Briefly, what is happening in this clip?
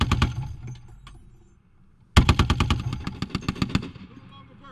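Browning M2 .50 caliber heavy machine gun firing short bursts.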